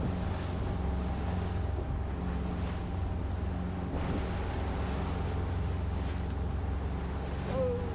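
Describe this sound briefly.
Motorboat engine running steadily at speed, with water rushing and splashing along the hull.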